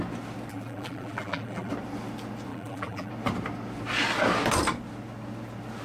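A wooden panel being handled and set down on a wooden cabinet: a few light knocks and taps, then a louder scrape of the board sliding against wood about four seconds in, lasting under a second.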